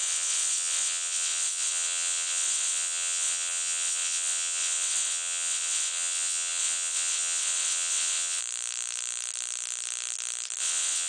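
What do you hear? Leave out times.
High-voltage sparks from a 12 V ignition coil jumping the gap of an inline spark plug wire tester, firing so fast that they merge into a steady sizzling buzz.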